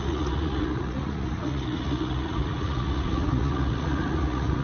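A steady low motor-like rumble, with a few faint sharp clicks from stainless cuticle nippers snipping at the edge of a toenail.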